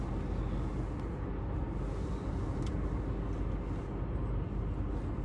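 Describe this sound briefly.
Steady engine and tyre noise of a moving car heard from inside its cabin, with a couple of faint ticks.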